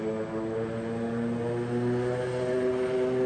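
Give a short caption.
The PT6 turboprop engines of a Beechcraft King Air are running during a ground run-up. Close to the propeller there is a dense, rushing engine and propeller noise.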